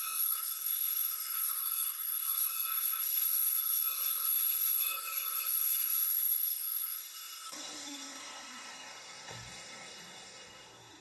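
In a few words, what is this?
router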